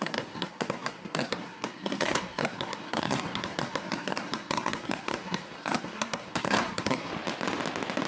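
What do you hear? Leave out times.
Fireworks display.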